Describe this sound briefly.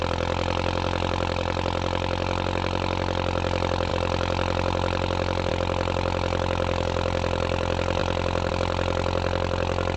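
2013 Mini Cooper S (R56) 1.6-litre turbocharged four-cylinder heard at the exhaust tips starting up. The starter cranks briefly.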